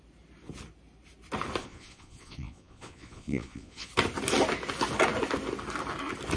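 Rustling and crinkling of cross-stitch fabric and paper being handled, with scattered light clicks, becoming louder and denser about three and a half seconds in.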